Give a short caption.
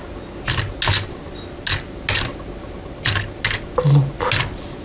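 Slow, uneven typing on a computer keyboard, single keystrokes and quick pairs clicking a few at a time as a short phrase is entered.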